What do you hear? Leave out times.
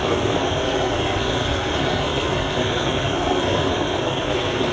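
Hand-held gas torch burning steadily, heating a copper pipe coupling for soft soldering.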